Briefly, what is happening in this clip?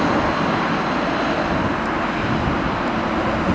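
Airbus A320-214's twin CFM56-5B turbofan engines as the airliner passes low on final approach and flares to land.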